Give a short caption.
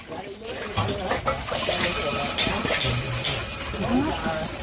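A metal ladle scooping batter from a bowl and pouring it into a hot, oiled cast-iron bánh khọt mold, with a few light clinks of the ladle and a soft sizzle as the batter hits the pan.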